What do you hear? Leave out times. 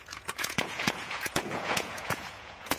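Rifle shots from several shooters on a firing line: a quick, irregular string of a dozen or more sharp cracks, overlapping at times.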